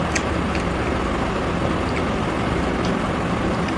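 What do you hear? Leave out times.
A person chewing chicken curry, with scattered faint clicks and smacks of mouth and fingers over a steady background noise.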